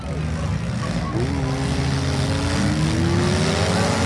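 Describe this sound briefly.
Engines of compact demolition-derby cars running and revving on a dirt arena.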